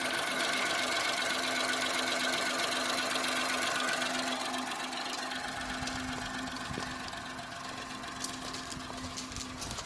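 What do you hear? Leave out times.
Daewoo Matiz three-cylinder petrol engine idling steadily, heard close up in the open engine bay.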